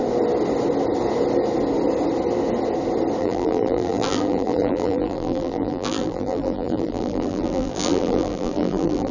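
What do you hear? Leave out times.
The electric railcar ABe 4/4 641 running along street track, heard from its driver's cab: a steady hum of traction motors and rolling wheels. A few sharp clicks come at intervals.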